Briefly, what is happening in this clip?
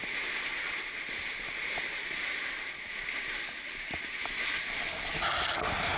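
Snowboard edges and base hissing and scraping over groomed, packed snow, swelling and fading with each turn.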